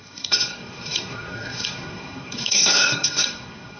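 Kitchen scissors snipping mint leaves in a stainless steel colander: a handful of sharp, irregular snips and metal clicks, loudest in a quick cluster a little under three seconds in.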